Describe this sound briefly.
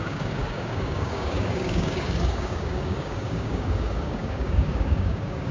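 Street traffic.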